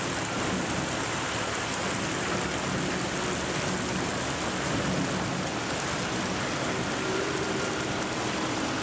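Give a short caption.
Water pouring steadily over the overflow weir of a waterworks, a loud, even rush.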